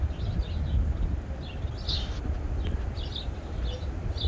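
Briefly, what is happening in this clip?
Small songbirds chirping and twittering in short repeated phrases, over a steady low outdoor rumble.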